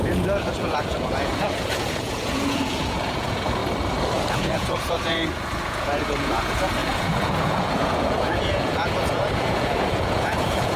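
Wind and road noise from a moving motorcycle, heard from the pillion seat: a steady low rumble of wind on the microphone and engine, with snatches of voices and a brief louder burst near the end.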